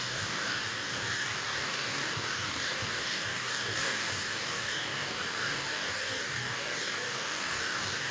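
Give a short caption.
Water rushing steadily down a water ride's splash-down chute: a constant hiss of flowing water and spray.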